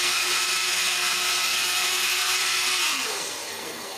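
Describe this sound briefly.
Belt sander clamped upside down as a bench sander, running steadily while a small wooden block is pressed onto the belt.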